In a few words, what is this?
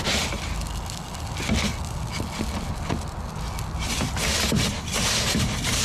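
pizza oven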